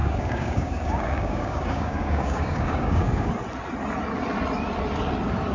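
Crowd chatter over the low rumble of a helicopter flying overhead.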